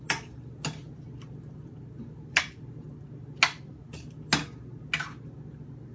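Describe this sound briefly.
A spatula knocking and scraping against a stainless steel skillet while stirring a shrimp stir-fry: a dozen or so irregular sharp clinks over a steady low hum.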